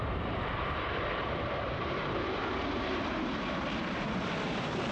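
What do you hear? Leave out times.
An Airbus A380's four jet engines running at takeoff thrust as the airliner lifts off and climbs away: a loud, steady rush of engine noise with a constant whine through it.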